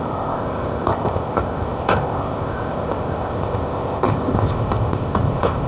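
Tennis ball impacts on a hard court: four sharp knocks spread over a few seconds, the loudest about one and a half seconds in, over a faint low rumble.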